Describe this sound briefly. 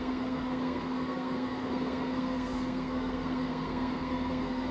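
Class 170 Turbostar diesel multiple unit's underfloor diesel engines running with a steady, unchanging hum as the train moves slowly away.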